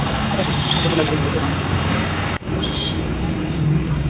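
Steady low hum and rumble of outdoor background noise, with faint voices in it. It drops out for an instant a little past halfway.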